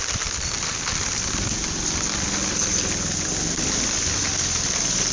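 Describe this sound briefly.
Steady rain falling on a wet road.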